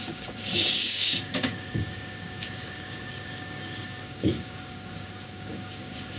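Flat brush strokes dragging tempera paint across paper, a scratchy brushing sound. The strongest stroke comes about half a second in, followed by a few light taps and knocks.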